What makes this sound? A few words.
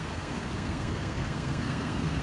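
ambient noise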